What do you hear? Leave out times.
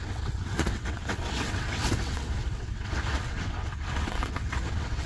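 Tent fabric rustling and crinkling as a dark fly sheet is pulled and arranged over the tent, with many small rustles over a steady low rumble.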